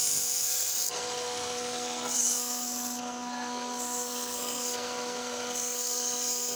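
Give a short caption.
Bench-top combination belt and disc sander running with a steady motor hum.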